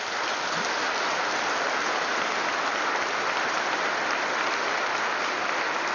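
A large audience applauding. The applause breaks out at once and holds steady.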